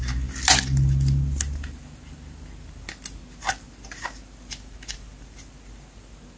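Hard plastic toy playset piece handled in the fingers. One sharp click comes a little under a second in, followed by a scattering of light ticks and taps.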